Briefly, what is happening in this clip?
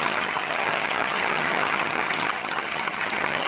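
Audience applauding: a steady mass of clapping hands that does not let up.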